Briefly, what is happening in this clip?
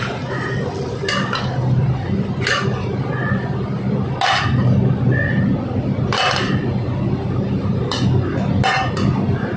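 A metal ladle scrapes and knocks against a steel wok as stir-fried tofu, tempeh and bean sprouts are pushed out onto a metal plate.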